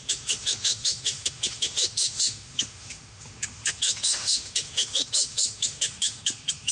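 Baby macaque crying in a rapid run of short, high-pitched squeals, about five a second, with a brief lull around the middle.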